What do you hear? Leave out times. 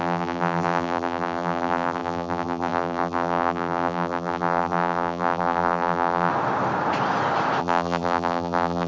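Distant road traffic.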